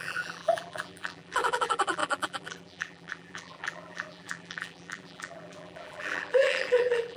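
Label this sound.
laughter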